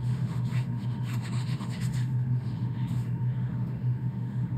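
Paper panel being glued and pressed down by hand: light rubbing and scratching of paper, mostly in the first half, over a steady low hum.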